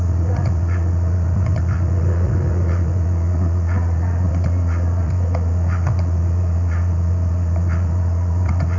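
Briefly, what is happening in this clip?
Steady low electrical hum on the microphone line.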